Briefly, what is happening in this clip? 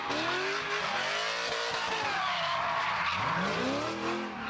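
Lexus IS300 drift car sliding sideways: the engine revs up and down over and over while the rear tyres screech and spin against the tarmac.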